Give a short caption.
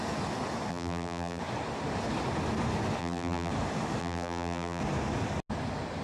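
Small waves of a calm sea washing in.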